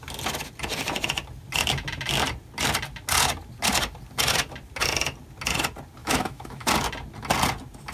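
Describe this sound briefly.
1913 Hammond Multiplex typewriter's paper roll being turned by hand to feed a sheet in.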